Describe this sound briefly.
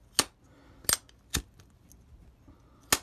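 Titanium Zippo-style lighter lid being flicked open and snapped shut: about seven sharp metallic clicks at uneven intervals, several with a brief high-pitched ring.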